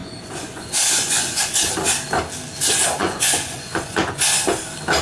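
Metal spoon stirring and scraping lumps of jaggery in water around a stainless steel pot, an irregular run of scrapes and clinks starting about half a second in, as the jaggery is worked to dissolve it.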